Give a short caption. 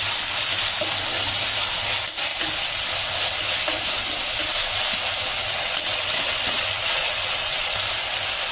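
Chopped onions sizzling in hot oil in an earthenware kadai, stirred with a wooden spatula: a steady frying hiss with a few light clicks.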